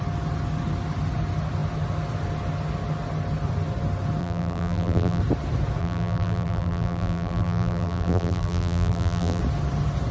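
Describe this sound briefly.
A small boat's engine running steadily under way, with wind on the microphone and water rushing past the hull. A few louder hisses of spray come through.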